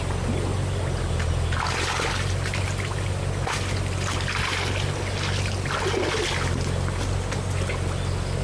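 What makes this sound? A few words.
water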